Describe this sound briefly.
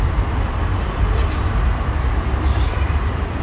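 Steady low rumble of street traffic.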